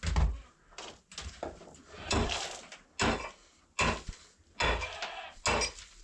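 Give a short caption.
Pickaxe blows into a stony earth floor while digging a trench, with scraping of loosened rubble.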